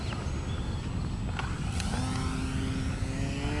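Electric RC model warplane's motor and propeller whine coming in about two seconds in, a steady tone that rises slowly in pitch, over a steady low rumble.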